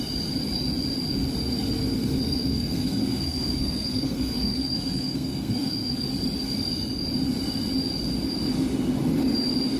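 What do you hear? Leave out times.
Stockholm metro train heard from inside a moving car: a steady low rumble of wheels on rail.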